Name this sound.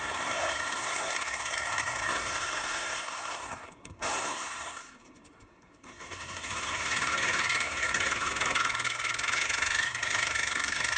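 jigsaw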